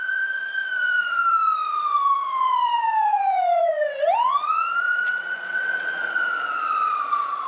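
Fire department emergency vehicle siren wailing. Its pitch jumps up quickly and then slides slowly down over about four seconds, twice.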